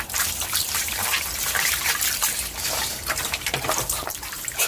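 Wet squishing and trickling as boiled eel flesh and bones are kneaded and squeezed by hand in a plastic colander, with water running through into a basin below. Many small irregular splashes and drips.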